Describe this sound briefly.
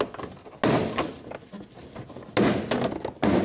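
Plastic push pins of a GMC Sierra door trim panel popping free as a trim tool pries the panel off the door: a series of irregular sharp pops and thunks.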